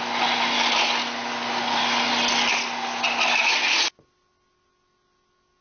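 Twist drill in the tool-post chuck of a CNC-converted Buffalo engine lathe, peck drilling into a spinning metal workpiece: a noisy cutting and scraping sound that rises and falls over a steady low hum. The hum drops out about two and a half seconds in, and the whole sound cuts off suddenly a little past halfway, leaving near silence.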